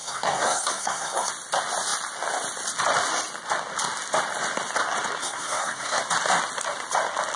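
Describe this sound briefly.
Horse walking on sand arena footing.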